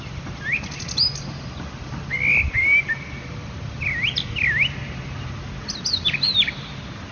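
Songbirds chirping faintly: short rising and dipping whistled calls, scattered about once a second, over a steady low background hum.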